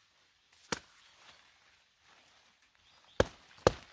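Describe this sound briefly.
Knife chopping through a thick broccoli stalk.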